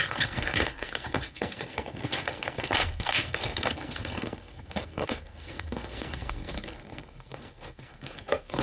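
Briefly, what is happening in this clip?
Doll box packaging being torn open by hand.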